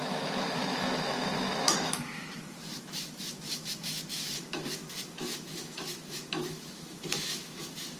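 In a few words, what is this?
torch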